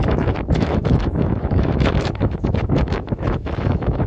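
Strong wind buffeting the camera microphone, a loud, gusty rumble.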